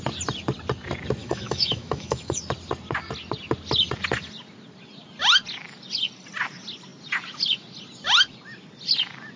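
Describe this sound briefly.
Birds chirping.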